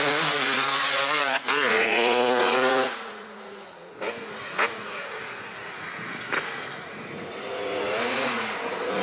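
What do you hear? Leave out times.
Kawasaki KX250 two-stroke motocross bike with an FMF Gnarly expansion pipe, revving hard and shifting through the gears as it rides past, its engine note climbing and dropping in steps over two long loud passes and a shorter one.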